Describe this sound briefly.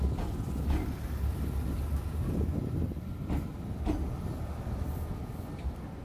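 Meitetsu 1000/1200 series electric limited-express train arriving at low speed and rolling past, its wheels clacking over rail joints and points in a rapid, irregular series of clicks above a steady low rumble.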